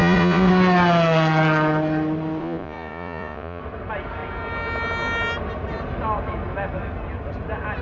Castle Donington, UK - British Motorcycle Grand Prix 2001 ...
500cc motorcycle race ... part two ... Starkeys ... Donington Park ... the race and associated noise ... Sony ECM 959 one point stereo mic to Sony Minidisk ...